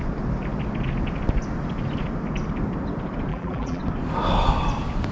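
A large flock of red-winged blackbirds calling together from one tree: a steady scatter of many short, high chips, with a louder burst of sound about four and a half seconds in.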